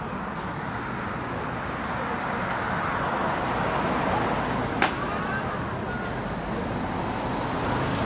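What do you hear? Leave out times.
City street traffic: vehicles passing, the noise swelling and easing.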